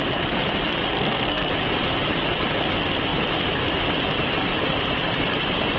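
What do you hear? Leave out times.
PCMC napkin machine running at steady speed, a constant loud mechanical din with a bright high hiss, as the paper web feeds through its rollers.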